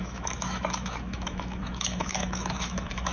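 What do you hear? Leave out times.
A husky crunching and chewing tortilla chip pieces, with crisp crunches at irregular intervals over a faint steady low hum.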